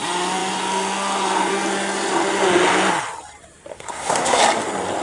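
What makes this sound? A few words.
blender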